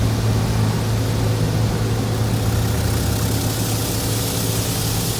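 Rinse water from a Ryko Softgloss Maxx 5 automatic car wash spraying and streaming over the car's windshield and body, heard from inside the car. A steady low hum runs underneath.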